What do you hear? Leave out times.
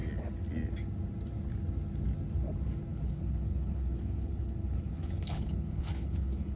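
Steady low engine drone heard inside an airliner cabin in flight, with a few constant hum tones underneath.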